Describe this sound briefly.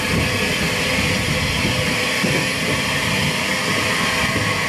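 Unrebuilt Bulleid West Country class steam locomotive 34007 'Wadebridge' with steam hissing loudly and steadily from around its cylinders.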